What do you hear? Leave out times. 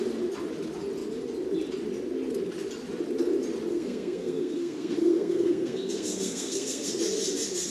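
Buchón Gaditano pouter pigeons cooing without a break, many low coos overlapping.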